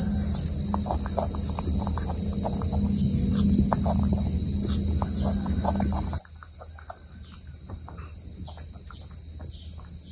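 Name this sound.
insects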